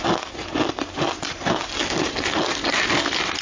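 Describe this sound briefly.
A person biting and chewing mouthfuls of matcha shaved ice, a dense, unbroken run of crisp crunches.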